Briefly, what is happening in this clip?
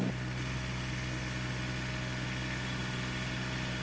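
Kubota BX1850 compact tractor's three-cylinder diesel engine running at a steady speed.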